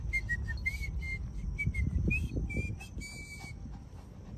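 A man whistling a tune in short notes, ending on a longer held note a little past three seconds in, over a low rumble of wind and movement on the microphone.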